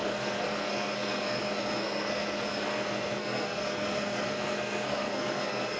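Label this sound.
helicopter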